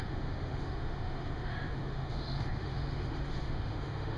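Ford F-350 pickup cruising on a two-lane road while towing a fifth-wheel camper, heard from inside the cab: a steady low rumble of engine and tyre noise.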